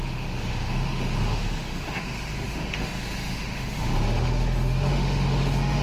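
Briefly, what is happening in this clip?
JCB backhoe loader's diesel engine running as the machine works earth with its front bucket, the engine note swelling louder several times under load.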